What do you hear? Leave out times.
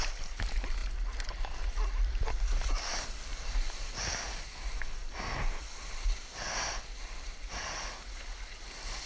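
Choppy water splashing and sloshing against a soft-top surfboard as the surfer paddles through whitewater by hand.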